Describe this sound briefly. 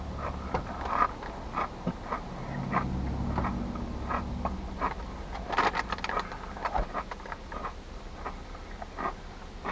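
Cheetos Cheddar Jalapeno cheese puffs being crunched and chewed, with the snack bag crinkling, heard as a run of small irregular crackles and clicks.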